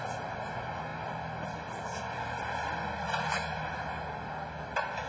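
Fire engine's engine idling with a steady drone, with a few faint clicks.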